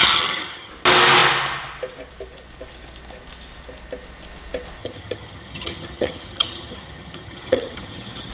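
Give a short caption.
Hand-tool work on a motorcycle throttle body as a 10 mm nut on the throttle cable linkage is loosened: small scattered metallic clicks and ticks.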